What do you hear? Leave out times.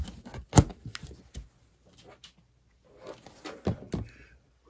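Handling noise on a tabletop as a craft sign board and wired ribbon are set down and arranged: rustling with scattered knocks and clicks.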